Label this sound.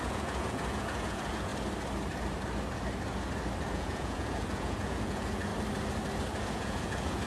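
diesel locomotive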